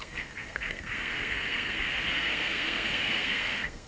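Long draw on an Aspire Atlantis sub-ohm tank fired at 30 watts: a few light crackles from the coil, then about three seconds of steady hiss as air and vapor are pulled through the tank, which cuts off sharply near the end.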